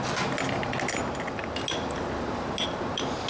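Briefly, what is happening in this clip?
Cast-iron tailstock of an Atlas lathe being fitted onto the bed ways and adjusted by hand: a string of irregular sharp metal-on-metal clinks and taps, some close together, over a low steady hum.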